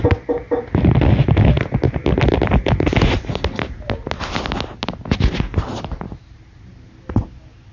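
Close, loud rubbing and crackling handling noise on the recording phone's microphone for about six seconds, full of small clicks. It stops suddenly, leaving a faint hum and a single click.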